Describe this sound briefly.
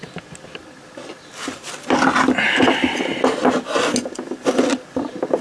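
Metal clinks, knocks and scrapes of a Motobécane AV89 moped engine crankcase being handled and set down on a wooden block on a workbench. A few sharp single clicks come first.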